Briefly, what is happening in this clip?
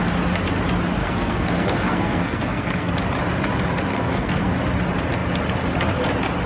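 LGB G-scale model trains running on the layout track: a steady rumble and hum of motors and wheels, with scattered light clicks.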